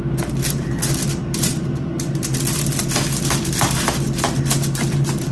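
Table knife and fork scraping and tapping against a foil-lined plate while sawing through cooked pork spare ribs: irregular light clicks and scrapes, over a steady low hum.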